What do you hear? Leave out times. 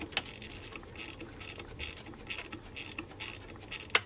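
Ratchet wrench clicking in quick runs as it turns the center bolt of a puller drawing a vibration dampener off an engine's crankshaft.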